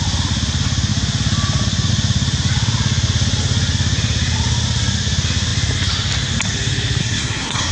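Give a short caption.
Steady outdoor background of a low rumble and a high steady hiss, broken by a few sharp clicks.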